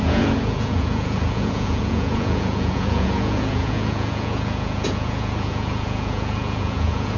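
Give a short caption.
Honda Civic's four-cylinder engine idling steadily, an even low running sound with no revving.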